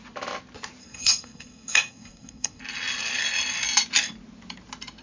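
A large soroban-style abacus being picked up and handled: two sharp clicks about a second in and again a little later, then a scraping rustle lasting over a second with a few light clacks near its end.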